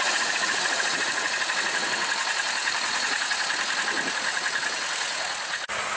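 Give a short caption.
Vintage tractor engines running under load while pulling ploughs.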